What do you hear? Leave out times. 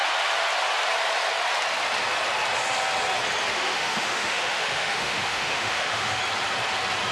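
Ballpark crowd cheering and clapping for a home run, a steady wash of noise heard through a TV broadcast.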